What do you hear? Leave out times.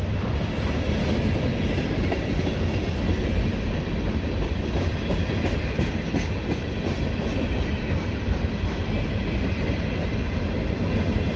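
A mixed freight train's cars (tank cars, flatcars and boxcars) rolling past close by: a steady low rumble of steel wheels on the rails, with clicking from the wheels throughout.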